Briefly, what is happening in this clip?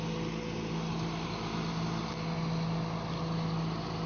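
John Deere self-propelled crop sprayer's diesel engine running at a steady speed as the machine drives slowly, a constant drone that neither rises nor falls.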